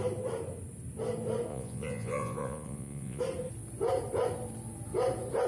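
A dog barking repeatedly, about once a second, with the barks louder near the end.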